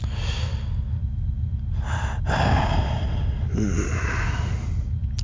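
A person sighing and breathing audibly, with a wavering voiced sigh at the start and another about three and a half seconds in, over the steady low drone of an airliner cabin.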